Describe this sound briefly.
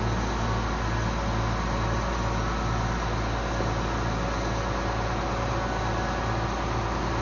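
John Deere 7720 combine's six-cylinder diesel engine idling steadily.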